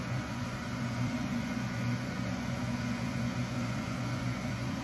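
Steady low hum of freeze dryers running, a constant drone with an even hiss over it.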